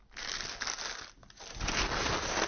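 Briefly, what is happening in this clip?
Plastic packaging crinkling.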